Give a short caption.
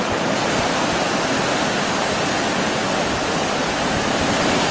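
Caribbean Sea surf breaking on a rocky shore.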